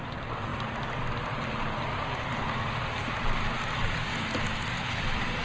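Model freight cars rolling along the layout track behind a slowly accelerating DCC locomotive: a steady rolling rumble with scattered light clicks, louder in spells in the second half.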